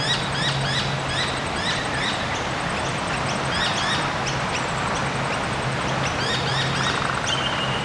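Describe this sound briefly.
Several wild birds chirping and calling, with quick runs of short repeated chirps over a steady background hiss.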